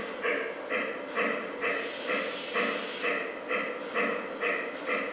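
O gauge Shay steam locomotive model's sound system chuffing steadily, about two chuffs a second, as the engine runs along the track.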